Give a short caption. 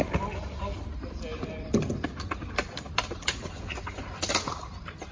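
Ball hockey in play on a plastic-tile rink: scattered sharp clacks of sticks and ball striking the surface and each other, over a steady low rumble, with faint voices.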